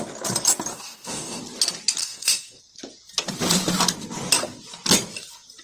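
Metal hand tools and engine parts clinking and clanking during cylinder-head assembly: irregular sharp metallic clinks with short scraping and rubbing sounds between them.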